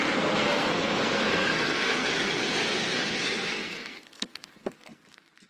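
Jet airliner flying low overhead: a loud, steady engine roar that cuts off abruptly about three and a half seconds in. A few faint clicks follow.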